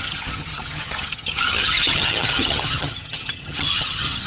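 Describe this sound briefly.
Outdoor boat noise from a fishing session: wind on the microphone and light water movement, with the clicks and whirr of a baitcasting reel being cranked.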